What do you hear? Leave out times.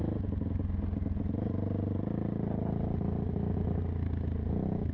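Off-road motorcycle engine running under load while riding through soft sand, its revs rising and falling with the throttle.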